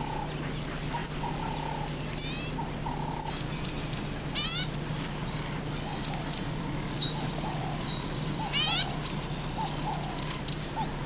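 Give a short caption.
Several wild birds calling in dry bush.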